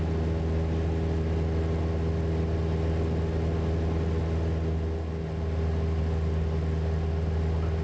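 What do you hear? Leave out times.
Cessna 172's piston engine and propeller running steadily in flight, heard inside the cabin from the back seat as a loud, even drone.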